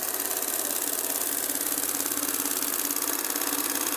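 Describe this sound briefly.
Hand-guided embroidery machine stitching gold cord onto fabric: a steady, rapid mechanical chatter from the needle head running at speed, starting a moment in.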